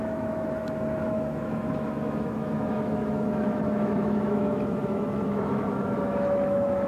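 Distant engine drone, steady with a slowly falling pitch, growing a little louder through the middle.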